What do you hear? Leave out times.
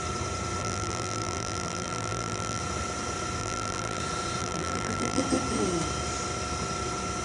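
Electric potter's wheel running with a steady motor whine while a metal trimming tool shaves clay from the foot of a bowl.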